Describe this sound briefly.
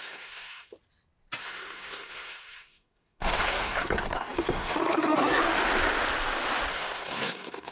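Stiff broom scrubbing and scraping across a wet concrete slab in several long bursts that stop abruptly, with a few sharp clinks.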